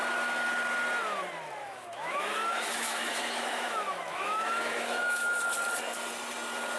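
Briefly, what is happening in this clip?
Branco BSA 800C 2000 W electric leaf blower-vacuum running in vacuum mode, sucking up leaves: a steady motor whine over rushing air.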